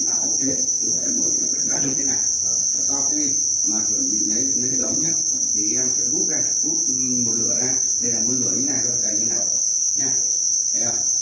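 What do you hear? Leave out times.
Dense chorus of farmed black crickets chirping without pause, a continuous high-pitched trill from the rearing bins.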